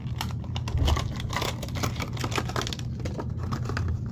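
A 1:64 diecast car's box and plastic packaging being opened and handled: a rapid, irregular run of clicks and crackles, over a steady low hum.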